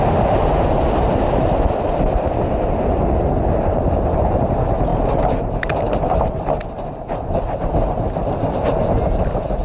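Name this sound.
gyroplane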